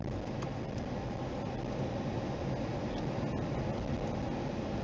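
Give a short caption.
Steady road and engine noise heard inside a moving car's cabin, growing gradually louder.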